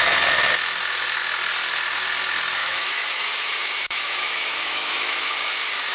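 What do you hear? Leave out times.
Jigsaw mounted upside down in a homemade table attachment, running steadily.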